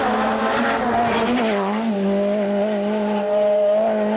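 Lancia 037 rally car's supercharged four-cylinder engine held at high, nearly steady revs, dipping briefly about two seconds in.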